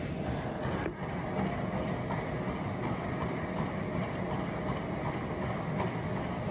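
Treadmill running: the belt and motor keep up a steady rumble, with regular thuds of footfalls on the deck and a sharp knock about a second in.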